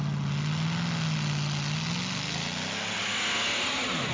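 Pulling tractor's engine running hard at high revs. Its pitch climbs through the middle, then dips and climbs again near the end.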